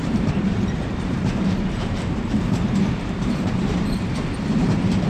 Rijeka, Croatia, Railway Station, Cargo - From Standby
23 July, 21:59